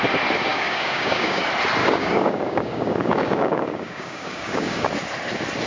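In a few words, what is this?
jet airliner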